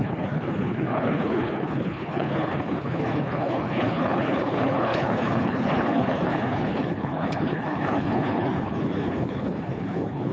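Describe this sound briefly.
Boeing 737 jet engines at takeoff power as the airliner climbs out.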